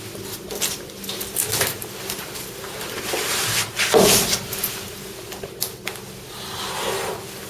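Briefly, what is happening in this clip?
Sharp knife trimming the overhanging laminate and polypropylene photo print along the edges of an acrylic sheet: a series of short scratchy cutting strokes.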